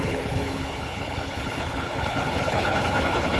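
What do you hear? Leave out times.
DB Cargo Class 185 electric locomotive passing with an intermodal container freight train.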